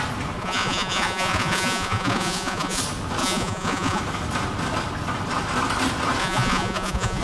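Workshop machinery noise: a steady mechanical hum with irregular clicks and clatter.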